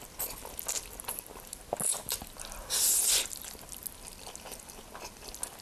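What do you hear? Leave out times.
Close-miked slurping and chewing of thick spicy noodles.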